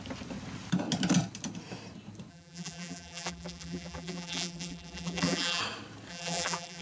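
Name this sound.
crimping tool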